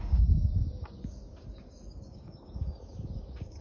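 Small birds chirping and twittering in short high calls, over a low wind rumble on the microphone that is strongest in the first second.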